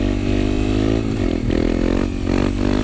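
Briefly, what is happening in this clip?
Honda CRF250 supermoto's single-cylinder engine running hard through a Yoshimura exhaust, its pitch dipping and climbing several times as the throttle and gears change. The bike is down on power, which the rider believes is a fuel-system fault.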